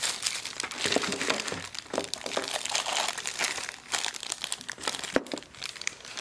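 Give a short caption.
Plastic packaging bags crinkling and rustling as items are handled.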